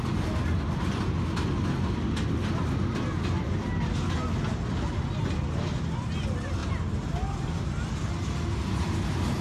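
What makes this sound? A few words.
fairground crowd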